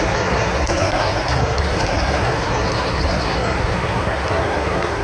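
Steady outdoor background noise with a low rumble, and birds chirping faintly in short quick runs of notes.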